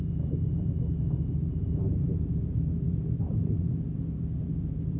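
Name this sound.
background music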